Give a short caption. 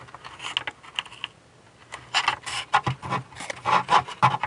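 Hands handling plastic model-kit parts and masking tape: irregular clicks, taps and rustling of styrene parts.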